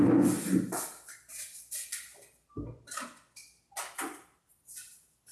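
A short, loud burst of sound in the first second, then scattered light knocks and clicks as a kitchen wall cabinet is opened and a plate is taken out, with a low thump partway through.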